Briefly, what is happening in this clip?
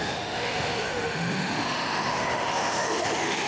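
Several radio-controlled model cars racing on a dirt track: a high-pitched motor whine that rises and falls, over the hiss of tyres on the dirt.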